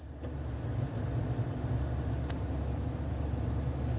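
Low, steady rumble of a car heard from inside the cabin, growing louder about half a second in and then holding level.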